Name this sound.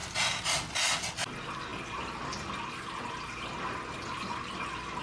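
water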